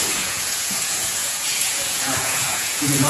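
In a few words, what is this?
hiss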